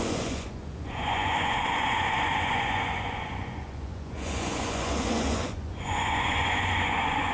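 A woman's slow, strong yoga breaths, about two full in-and-out cycles with each breath lasting two to three seconds. The breaths alternate between a thin, hissy sound and a fuller, rushing one.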